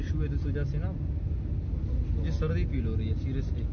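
Steady low rumble of a car on the move, heard from inside its cabin, with a man talking over it in two short stretches.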